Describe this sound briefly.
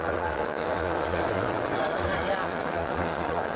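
Men talking close up over the steady murmur of voices in a busy indoor exhibition hall.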